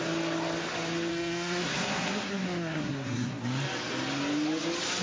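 Nissan Patrol engine working hard through deep mud: a steady note for about two seconds, then the revs drop and climb several times as the throttle is worked, with mud and water splashing.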